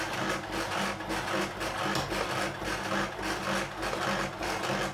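Mini Jaguar compact sewing machine running, stitching through fabric in a steady repeating rhythm, with one sharp click about two seconds in.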